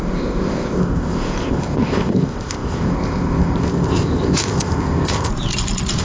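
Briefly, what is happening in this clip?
Irregular clicks, knocks and light rattles of fishing tackle and kayak handling over a steady low hum.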